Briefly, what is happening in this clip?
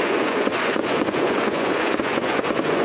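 Cake firework firing continuously: shots and bursting shells in a dense run of bangs and crackles over a steady rushing noise.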